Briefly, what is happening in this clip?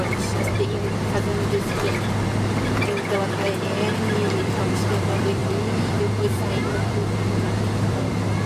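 Steady low hum inside a Boeing 777-200 airliner cabin as the plane taxis after landing, with indistinct passenger chatter underneath.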